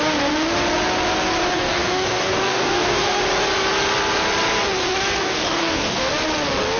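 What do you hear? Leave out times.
1000cc micro sprint car's engine at racing speed, heard from the cockpit.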